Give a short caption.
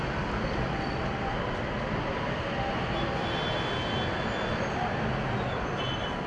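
Steady city background roar of distant traffic and engines, with a few faint short high-pitched tones scattered through it.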